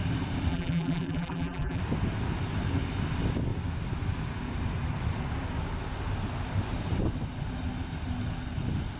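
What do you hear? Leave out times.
Electric regional train running past along the track.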